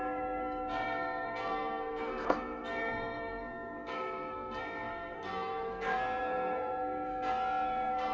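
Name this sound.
bell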